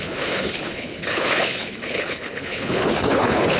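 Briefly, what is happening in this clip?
Skis running down a steep groomed piste: edges hissing and scraping over the snow through the turns, with wind rushing over the helmet-mounted microphone.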